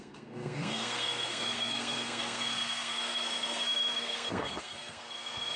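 A table-mounted wood router starting up about a second in, its pitch rising quickly to a steady high whine, then running at speed as a slingshot blank is fed against the bit.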